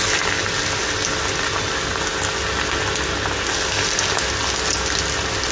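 Semolina-coated breadfruit slices deep-frying in hot oil in a kadai: a steady sizzle with scattered crackles, louder just after the first slice goes in.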